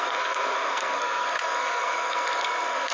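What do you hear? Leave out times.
Small peach-wood log slices clacking and knocking against each other and the board as they are set into place and fitted together, in quick clusters of sharp clicks.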